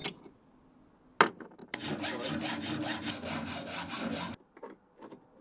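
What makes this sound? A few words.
hacksaw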